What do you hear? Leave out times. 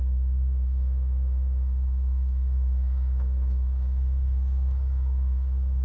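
2002 Saturn L200's 2.2-litre four-cylinder engine idling steadily, running again after a crank-no-start fault was fixed.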